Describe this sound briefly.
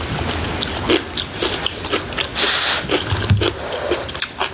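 Close-miked eating: slurping and chewing wide Korean glass noodles (dangmyeon) and bulgogi from a hotpot, in irregular bursts, with scattered clicks of utensils.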